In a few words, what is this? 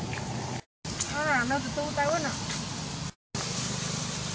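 monkey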